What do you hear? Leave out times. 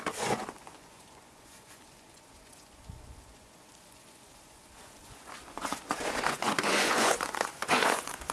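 Boots crunching on frozen, crusty snow.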